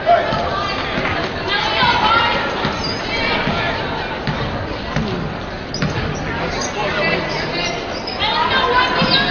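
Basketball being dribbled on a hardwood gym floor, echoing in the hall, with voices of players and spectators calling out over it.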